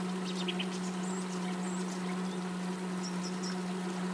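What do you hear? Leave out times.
Small mini water pump humming steadily while water trickles from its hose into a shallow pool. Birds chirp in short calls throughout.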